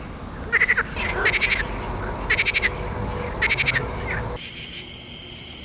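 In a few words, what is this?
frogs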